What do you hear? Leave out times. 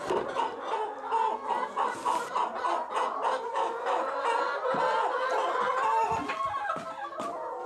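A flock of brown laying hens clucking and calling together, many overlapping calls without a break, with scattered light clicks and knocks among them.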